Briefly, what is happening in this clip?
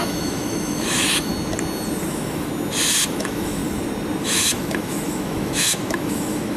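Electric buzzer sounding steadily inside a sealed bell jar as a hand-held syringe vacuum pump draws the air out.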